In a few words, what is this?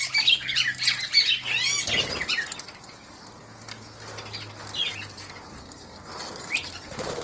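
budgerigar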